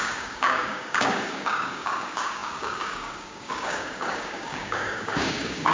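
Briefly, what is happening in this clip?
Table tennis rallies: the orange ball clicking back and forth off the rackets and the table in quick runs of sharp ticks.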